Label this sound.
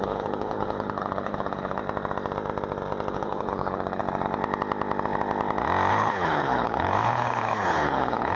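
chainsaw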